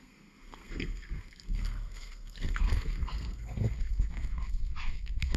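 Chihuahua biting, chewing and crunching a piece of cooked chicken, with wet mouth noises, irregular crunches and two sharp clicks near the end.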